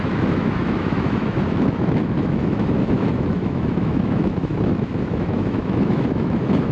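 Steady road noise of a moving car: an even, deep rush of tyres on tarmac and wind, with no distinct events.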